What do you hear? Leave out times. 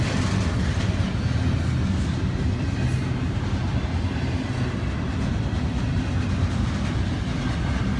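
Florida East Coast Railway double-stack intermodal container cars rolling steadily past: the continuous rumble of steel wheels on rail.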